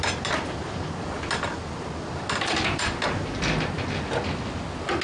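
Wooden sluice-gate lever and chain of a watermill knocking and clunking in irregular sharp knocks as the gate is worked to let water in, over a steady rush of water. The sound drops out briefly near the end.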